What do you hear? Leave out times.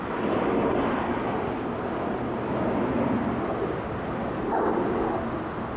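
Honey bees buzzing at the hive, a continuous dense hum of many bees that rises and falls in loudness with brief louder swells.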